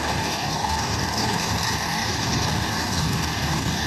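Kartar 4000 combine harvester running steadily while cutting wheat: a continuous engine drone with a few steady, even high tones held above it.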